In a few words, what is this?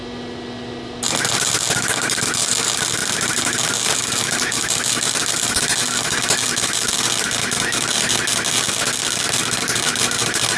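welding arc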